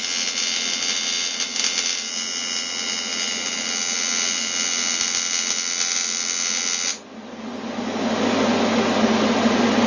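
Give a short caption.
AC TIG welding arc buzzing steadily, set to 90 Hz AC, brazing a cracked cast iron grate with bronze filler rod.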